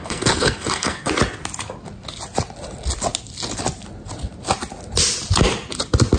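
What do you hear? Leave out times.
Thick slime being squeezed out of small plastic tubs and pressed by hand, giving irregular sticky crackling and popping, with the plastic tubs crinkling.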